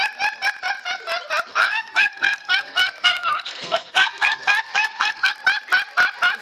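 A teenage boy laughing hysterically in rapid, high-pitched honking bursts, about four or five a second, with a brief catch of breath about four seconds in before the laughter resumes.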